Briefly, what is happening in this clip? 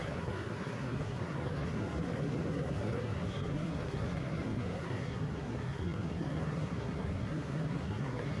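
Steady city street traffic: cars and vans driving past in a continuous stream.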